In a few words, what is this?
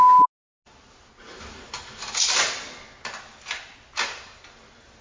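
handgun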